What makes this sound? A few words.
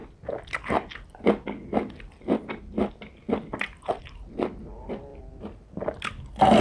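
chewing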